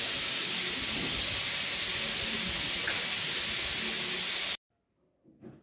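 Meat sizzling on a stainless-steel gas grill grate, a steady hiss with one short click about two and a half seconds in. It cuts off abruptly about four and a half seconds in, leaving only two faint short sounds.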